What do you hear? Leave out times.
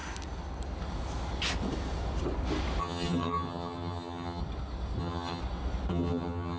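Scattered metallic clinks and knocks as steel frame pins and a bar are worked into the frame of a running line tensiometer seated on wire rope, over a steady low machinery hum.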